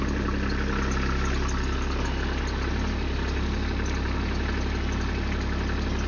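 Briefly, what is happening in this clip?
Caterpillar 301.8 mini excavator's diesel engine idling steadily, warming up after a cold start in below-freezing weather.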